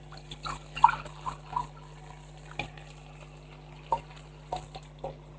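Water poured from a bowl into a pan of rice and chicken, heard only as a few faint, scattered splashes and drips over a steady low hum.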